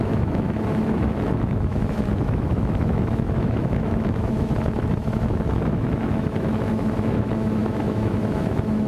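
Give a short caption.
DJI Phantom 2 quadcopter's motors and propellers buzzing steadily in flight, with wind on the microphone.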